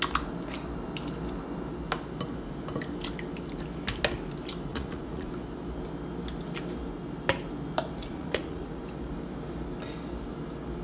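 A metal fork scraping crushed tomatoes out of a plastic tub into a baking dish: scattered light clicks and taps of the fork on the plastic, with soft wet squishes of the tomato pieces.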